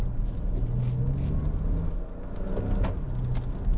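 Porsche Cayman engine running under way, heard inside the cabin with road noise. The engine note drops briefly a little past two seconds in, then rises as the car picks up again, with a sharp click about three seconds in.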